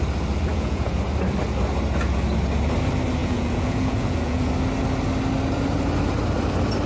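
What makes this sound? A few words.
diesel engine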